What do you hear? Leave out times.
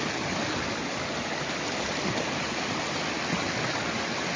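Fast, shallow stream rushing over rocks: a steady rush of water.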